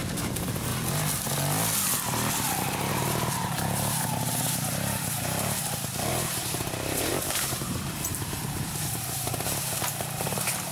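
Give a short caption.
Gas Gas trials motorcycle engine running at low revs with short throttle blips as it is ridden over obstacles.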